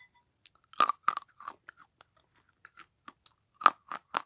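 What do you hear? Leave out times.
A person crunching and chewing pieces of baked red clay.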